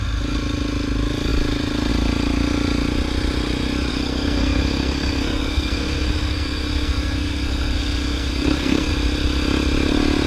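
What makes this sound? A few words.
motorcycle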